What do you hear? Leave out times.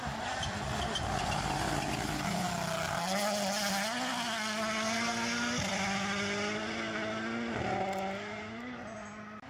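Rally cars passing at speed on a dirt stage, engines revving hard, their pitch climbing and dropping again and again.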